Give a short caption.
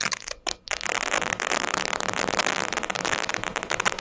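Crackling, broken-up noise from a video call's audio stream breaking up over a failing internet connection.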